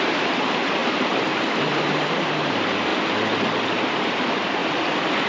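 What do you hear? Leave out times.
Steady rush of a fast-flowing spate river running high after floods.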